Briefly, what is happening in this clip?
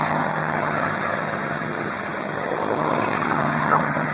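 A vehicle passes.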